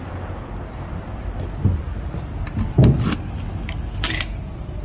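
Keys jangling as a small metal post office box door is unlocked and opened, with a loud clunk about three seconds in and bright metallic clinks after it.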